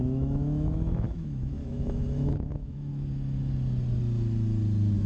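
Honda CBR650R's inline-four engine under acceleration, its pitch rising until a sudden drop about a second in, as at a gear change. After a short dip in the middle, the engine note falls slowly as the bike slows.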